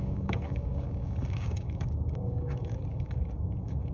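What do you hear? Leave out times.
Steady low rumble of wind buffeting the microphone, with scattered sharp clicks and scuffs from people moving on the rocks.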